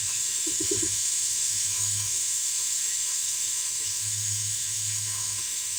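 Cumin, black peppercorns and chilli-ginger paste sizzling in hot ghee in an aluminium pressure cooker: a steady, high hiss. A brief knock sounds about half a second in.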